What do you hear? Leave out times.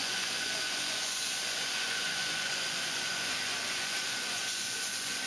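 Steady factory-floor noise in a large metal fabrication shop: machinery running as an even hiss and hum.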